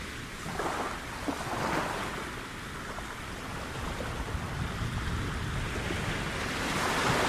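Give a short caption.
Ocean surf: low waves breaking into foam and washing up the beach.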